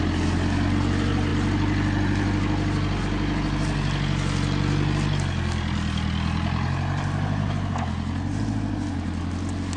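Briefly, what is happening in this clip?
Military Land Rover Series engine running at low revs as the vehicle crawls over a rutted off-road track, the engine note rising and falling a little with the throttle.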